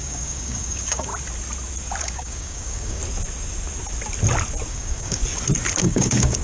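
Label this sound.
fish on boat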